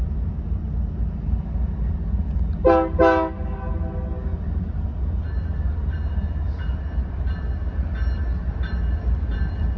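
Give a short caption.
Freight train's covered hopper cars rolling past close by, wheels rumbling on the rails, with steady ringing tones joining in the later part.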